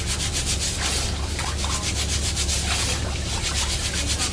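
Raw rice being washed by hand in water in a stainless steel bowl: the grains are rubbed lightly against each other in rapid, even strokes, a gritty rustling scrub. This is the polishing stage of rice washing, done without force so the grains rub off their bran without cracking.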